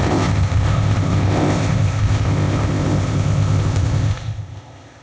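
KTM Duke 250 single-cylinder four-stroke engine idling with a steady, even beat, then stopping about four seconds in.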